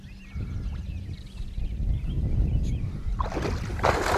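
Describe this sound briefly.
A musky strikes a bucktail lure right beside the boat, the fish thrashing at the surface in a loud splash.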